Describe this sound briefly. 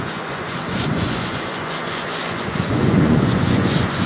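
A large lump of charcoal scraped and rubbed along a rough concrete block wall as a line is drawn: a dry, gritty scratching made of many tiny catches.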